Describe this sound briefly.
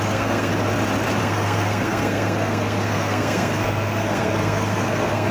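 Diesel locomotive running along the line, heard from inside its cab: a steady engine hum under an even running noise, unchanging throughout.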